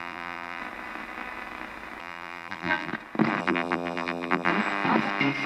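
Ghost box: a Thomson portable radio sweeping through its stations, giving steady hissing static for about three seconds. It then jumps to a louder, garbled stretch of broadcast sound with a steady buzzy tone.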